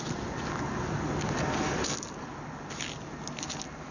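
Footsteps crunching on loose gravel, loudest in the middle, with a faint steady low hum underneath.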